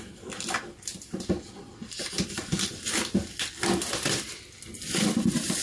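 Plastic shrink-wrap film crinkling and tearing as it is peeled off a cardboard box, in quick irregular crackles.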